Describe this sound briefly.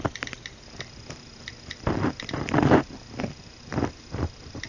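Irregular clicks and taps of typing on an iPod Touch's on-screen keyboard.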